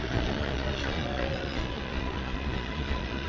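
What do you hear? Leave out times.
A 7 train of R188 subway cars running through an elevated station without stopping: a steady rumble and clatter of wheels on the rails.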